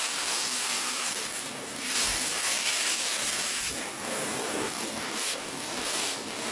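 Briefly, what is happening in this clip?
Oxy-fuel cutting torch hissing loudly as it cuts steel brackets off an axle housing.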